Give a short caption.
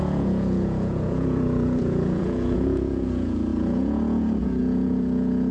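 Can-Am ATV engine running hard through deep water, its pitch rising and falling with the throttle.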